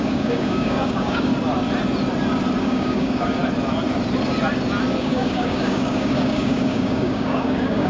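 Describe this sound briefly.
Steam locomotive working away under steam, a steady rush of exhaust and running noise with no distinct beats.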